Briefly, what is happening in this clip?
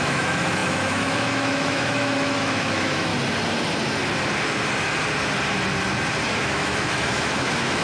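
Mercedes-Benz OF 1318 bus's diesel engine running, its pitch rising and falling slowly as the revs go up and down.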